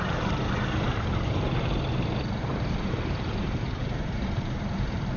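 Motorcycle engine running at a steady cruising speed, with wind and road noise rushing over the rider's microphone.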